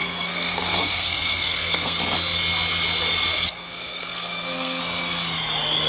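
Syma S109G mini toy helicopter's small electric motors and coaxial rotors running in flight, a steady high whine over a low hum. The sound drops suddenly about three seconds in, as the helicopter comes down near the floor, and the whine carries on.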